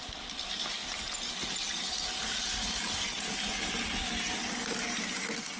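LGB G-scale model train, a Rhaetian Railway electric locomotive pulling wagons, running past on curved track. Its motor hums, and the wheels rattle and tick over the track, growing louder as it passes. Two sharper clicks come about five seconds in.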